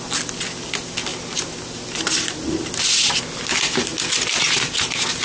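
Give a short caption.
Sheet of white paper being folded and creased by hand into an origami water bomb.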